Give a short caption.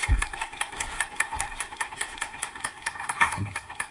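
Wilesco D20 toy steam engine's single oscillating cylinder running, a fast, even chuffing of exhaust steam with a faint steady whine over it. The engine is running down as its boiler water runs low. Irregular low thuds come through at intervals.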